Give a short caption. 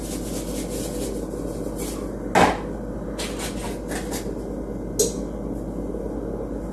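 Spice containers being handled and set down on a kitchen counter: scattered light clicks and taps.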